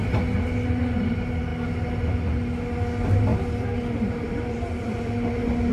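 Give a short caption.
Randen (Keifuku Electric Railroad) tram car running along the track, heard from inside the car: a steady hum and rumble with a few sharp clacks from the wheels on the rails.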